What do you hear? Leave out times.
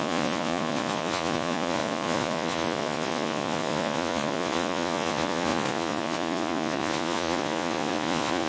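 Daytime fireworks barrage: shells and firecrackers going off so fast that the reports merge into one continuous, unbroken din.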